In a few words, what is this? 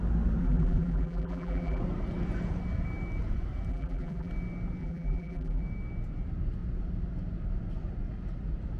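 engine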